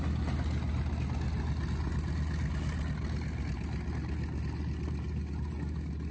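The two Wright R-2600 radial engines of a North American B-25 Mitchell bomber running at low taxi power as it rolls past. The sound is a steady deep throb that gets a little quieter near the end.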